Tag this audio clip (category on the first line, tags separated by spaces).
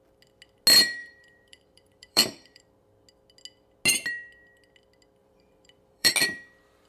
Sound effects > Objects / House appliances
cheers clink glass glasses toast